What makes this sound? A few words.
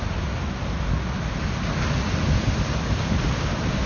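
ocean surf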